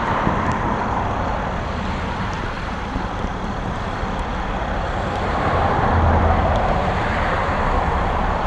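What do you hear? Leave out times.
Road traffic going by.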